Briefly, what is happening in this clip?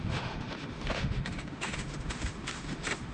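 Shovel working gravelly soil: irregular scrapes and sharp clicks of small stones rattling as the soil is thrown and spread.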